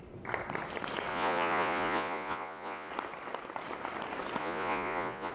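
Audience applauding, starting about half a second in with many quick claps.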